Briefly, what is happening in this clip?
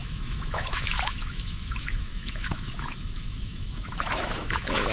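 Shallow river water sloshing and splashing around hands and wading feet as a small fish is let go, in a few short bursts.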